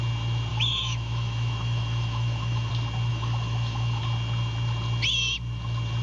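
Great horned owlet giving two short, high, wavering begging calls about four seconds apart, over a steady low electrical hum.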